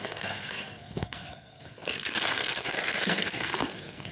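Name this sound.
plastic wrap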